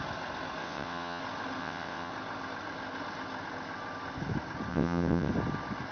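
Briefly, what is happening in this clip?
Volvo superlink truck reversing.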